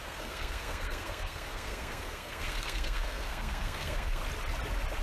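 River current flowing past, an even rush of water with a low rumble underneath; it gets louder about halfway through.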